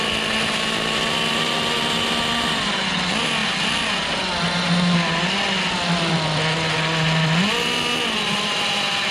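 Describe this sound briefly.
Thunder Tiger Pro-18BXS two-stroke nitro engine of a 1/10 RC monster truck running at a steady high pitch, sagging and picking up again a few times.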